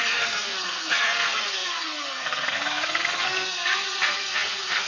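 Two-stroke underbone motorcycle engine revving through an ABRT20 racing exhaust. The revs start high, fall away over about two seconds, then climb again, with quick short throttle blips near the end.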